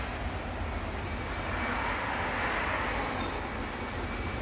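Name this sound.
bus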